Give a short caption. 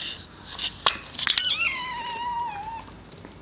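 Maine Coon kittens crunching dry kibble from a stainless steel bowl, with scattered sharp clicks and crunches.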